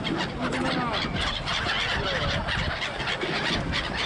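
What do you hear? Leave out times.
A flock of seagulls calling over one another: many overlapping squawks, dense throughout, with people chattering underneath.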